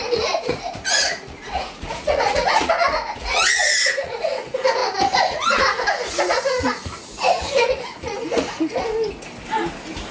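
A toddler laughing and squealing while being playfully chased, with bare feet thudding on a wooden floor.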